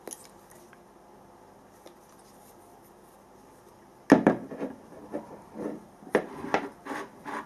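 Metal food cans set down and shifted on a wooden tabletop: a loud knock about four seconds in, then a run of knocks and scrapes as the cans are arranged.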